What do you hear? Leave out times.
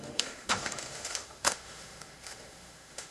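Skateboard wheels rolling over rough asphalt, broken again and again by sharp pops and clacks of the wooden deck as tricks are popped and landed.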